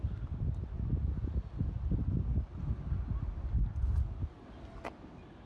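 Wind buffeting the microphone in irregular gusts, easing off about four seconds in.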